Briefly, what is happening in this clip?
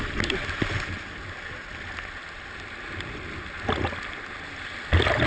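Whitewater rushing and splashing close around a kayak on a river drop, with scattered knocks and water slapping near the camera.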